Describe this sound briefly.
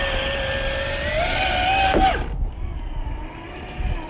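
Traxxas TRX-4M mini RC crawler's small electric motor and gears whining, the pitch rising and falling with the throttle, with scattered knocks as the truck crawls over rocks.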